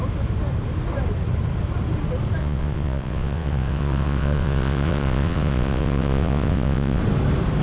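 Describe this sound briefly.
Steady rumble of motor scooter traffic heard from a moving motorbike: engine and road noise, heaviest in the low end.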